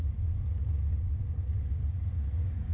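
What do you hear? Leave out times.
Wind buffeting the microphone of a camera riding along on a moving road bike, a steady loud low rumble.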